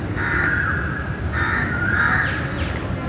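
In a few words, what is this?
crow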